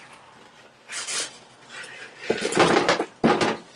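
Cardboard box and plastic packing being handled as an RC radio transmitter is unpacked from its box: a brief scraping rustle about a second in, then a burst of loud rustling and knocking about a second later.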